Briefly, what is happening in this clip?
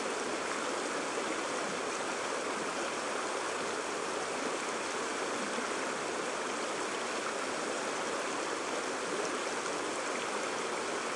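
Shallow stream flowing and babbling over rocks: a steady, even rush of moving water.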